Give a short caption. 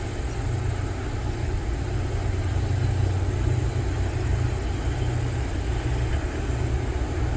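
A steady low engine rumble with an even background hiss, unchanging throughout.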